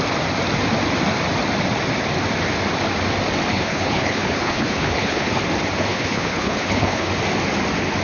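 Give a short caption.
Shallow rocky stream rushing and splashing over small cascades between boulders, a steady, even rush of water.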